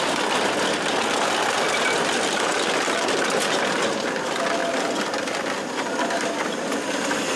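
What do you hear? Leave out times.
Steam wagons driving past on the road, their engines running with a mechanical clatter.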